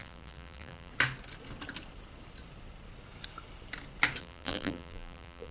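Long steel nails clinking against one another as they are picked by hand out of a cardboard box: a string of sharp metallic clicks with a light ring, loudest about a second in and again around four to five seconds in.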